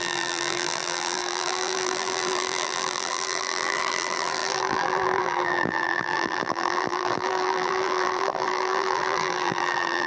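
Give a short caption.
Benchtop belt sander running steadily.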